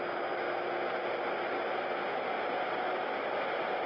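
Steady rush of airflow over the onboard camera of an electric RC warbird in flight. A faint electric motor and propeller tone runs under it, its lower part fading about halfway through.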